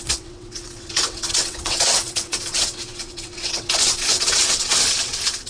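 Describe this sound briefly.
A trading card box being unwrapped and opened by hand.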